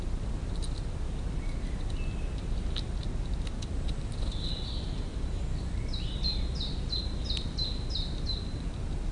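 A songbird calling a quick run of about eight sharp repeated notes, about three a second, over a steady low outdoor rumble. A few sharp clicks come in between, the last as the great spotted woodpecker's bill goes down into the seed.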